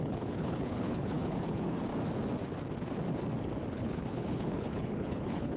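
Strong wind buffeting the microphone in a steady, loud rumbling rush, over choppy water.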